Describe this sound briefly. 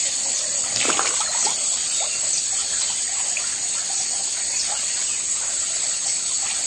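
A shallow forest stream trickling faintly while rocks are lifted and shifted in it by hand, with a few scattered knocks and splashes.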